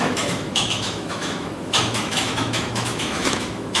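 Computer keyboard typing in three short bursts of quick clicks, over a faint steady low hum.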